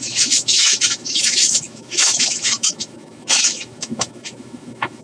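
Foil wrapper of a trading-card pack torn open and crinkled, in several high rustling bursts over the first two seconds, with sharper crackles about two and three and a half seconds in. Soft ticks follow as the cards are handled and flicked through.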